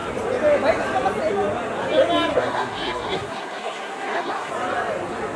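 Several women's voices chattering over one another in a crowd, with no single clear speaker.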